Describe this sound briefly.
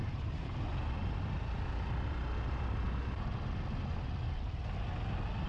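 Yamaha Grand Filano scooter being ridden on the road: engine running, with heavy low road and wind rumble on the microphone.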